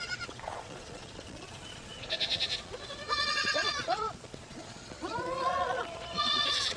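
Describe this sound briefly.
Goats bleating on and off: several wavering calls that rise and fall in pitch, spread over the stretch with quiet gaps between.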